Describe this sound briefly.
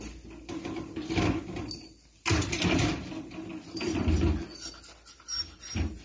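Rustling and knocking in a wire dog crate as a puppy moves about on its blankets.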